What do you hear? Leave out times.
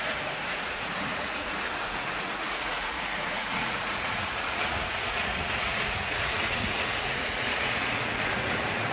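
HO-scale model train, a 2-8-0 Consolidation steam locomotive model hauling passenger cars, running along the track.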